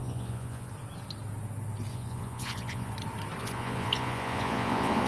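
Water sloshing and splashing in a tub as hands rub and rinse eels through it, with a few small splashes about two and a half seconds in and a fuller swish of water near the end.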